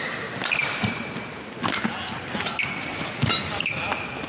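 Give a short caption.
Badminton rackets striking a shuttlecock back and forth in a fast rally.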